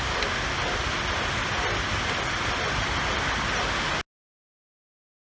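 Steady rain drumming on a roof, an even hiss heard through the workshop, which cuts off abruptly about four seconds in, leaving silence.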